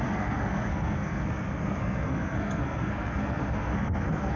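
Steady cabin noise inside a Boeing 787 parked at the gate: a rush of air with a low hum. A single knock about three and a half seconds in is the loudest moment.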